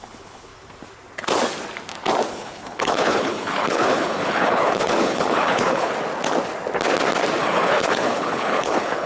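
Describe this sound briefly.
A 16-shot, 30 mm fireworks battery (Flying Sauerkraut) firing.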